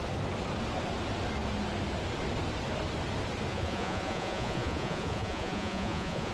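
Steady rushing background noise with a faint murmur of distant voices.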